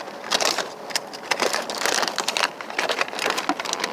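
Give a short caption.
Irregular crinkling and rustling of plastic and fabric handled close to the microphone.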